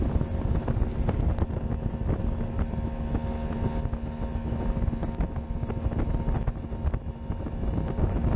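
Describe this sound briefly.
Mercury two-stroke outboard running under way, the boat planing, with wind buffeting the microphone and water rushing along the hull.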